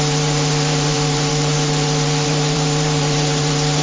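A steady low hum with a stack of overtones, unchanging in pitch and level.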